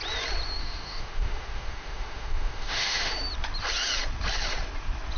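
Cordless DeWalt drill/driver running screws into a steel mounting plate, in several short trigger bursts, its motor whine rising each time it spins up. A steady low rumble underlies it.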